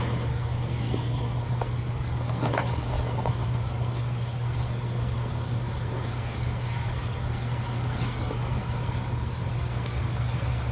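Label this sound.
cricket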